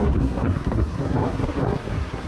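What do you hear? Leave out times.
Dry branches being handled on the ground.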